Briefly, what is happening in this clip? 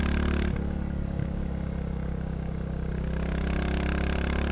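Royal Enfield Classic 350's single-cylinder engine running on the move, with the revs rising and dropping several times as the bike pulls along.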